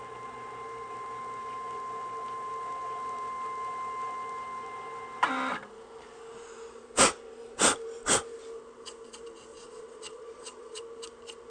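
CNC router's stepper motors whining steadily as the gantry is jogged, growing slowly louder for about five seconds and then stopping with a short clatter. Three sharp knocks follow, then a run of light clicks, over a steady low hum.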